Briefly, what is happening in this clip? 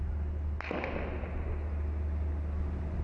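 Steady low hum of a live outdoor feed.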